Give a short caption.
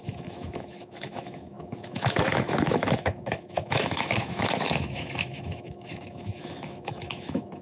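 A sheet of letter paper being folded and creased by hand: crinkling and rustling, coming in bursts with quieter stretches between.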